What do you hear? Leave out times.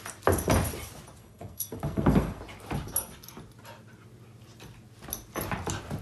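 Two dogs playing and pouncing after a laser-pointer dot on a rug.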